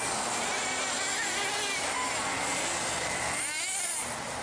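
Radio-controlled nitro touring cars' small two-stroke glow engines whining at high revs as they lap, their pitch rising and falling with throttle. One car passes closer about three and a half seconds in.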